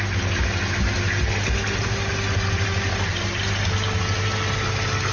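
Koi pond water churning and bubbling under a steady low machine hum, typical of a pond pump and aeration.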